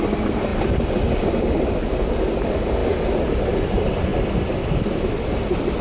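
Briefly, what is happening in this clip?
London Underground Bakerloo line 1972 Stock tube train running into the platform.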